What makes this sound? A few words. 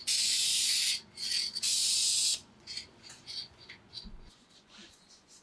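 spray paint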